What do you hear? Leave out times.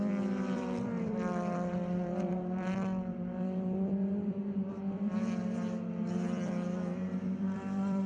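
Several touring race car engines passing one after another at speed, the pitch of each falling as it goes by.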